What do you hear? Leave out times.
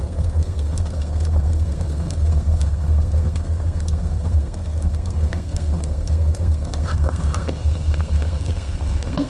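Wood fire burning in a stove's firebox: a steady low rumble from the draft.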